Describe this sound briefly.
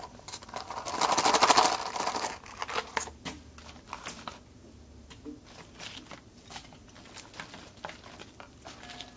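A clear plastic salad container being opened, its lid crackling and crinkling.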